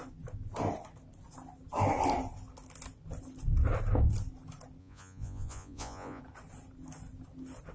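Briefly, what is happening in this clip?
Rolled-newspaper weaving tubes rustling and scraping as they are threaded and pulled through a tightly woven paper border, in many irregular short crackles with a few dull knocks of handling.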